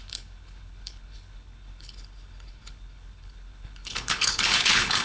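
Small objects clicking faintly as they are handled at a desk over a low steady hum. About four seconds in there is a loud rustling scrape lasting about a second, as a hand sweeps across a paper notebook.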